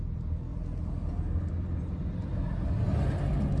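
Steady low rumble of a Renault Master pickup crawling along in slow traffic, heard from inside the cab, growing slightly louder near the end.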